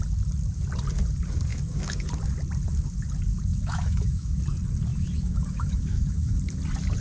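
Shallow muddy water trickling and lightly splashing as people wade and grope with their hands in the mud for freshwater mussels, with small scattered ticks over a steady low rumble.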